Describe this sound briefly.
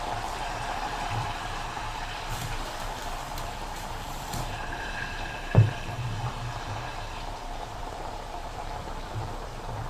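Beaten egg sizzling and bubbling in hot oil in a ScanPan as it is dried out, a steady hiss.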